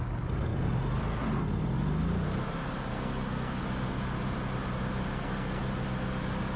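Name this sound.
sawmill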